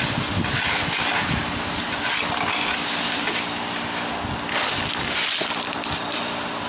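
Handling noises at the splitter: scattered small clicks and knocks, with a louder rustling scrape about four and a half seconds in.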